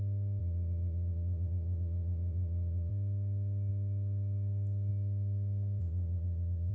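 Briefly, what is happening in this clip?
Microwave oven transformer.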